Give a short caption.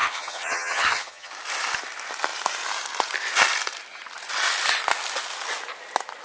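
Footsteps walking through thick dry leaf litter on a forest floor.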